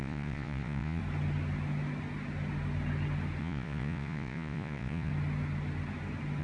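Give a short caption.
A steady low machine hum with an even hiss of air over it, unchanging throughout.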